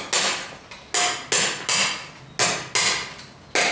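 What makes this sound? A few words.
hammer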